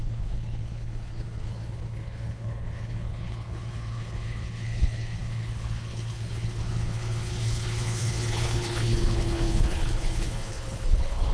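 Electric motor and propeller of a foam RC Corsair model plane on a low pass: a whine that swells and rises slowly in pitch as it approaches, is loudest as it passes about nine and a half seconds in, then drops in pitch as it goes away. A steady low hum runs underneath.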